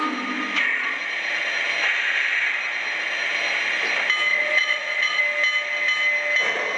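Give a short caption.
Lionel Vision GS-4 model steam locomotive's onboard sound system playing a steady steam hiss while the engine stands still. Short pitched tones come and go over it.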